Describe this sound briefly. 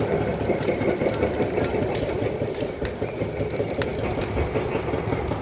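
Dry bush fire burning some distance away: a steady rushing noise full of crackling, with occasional sharp pops.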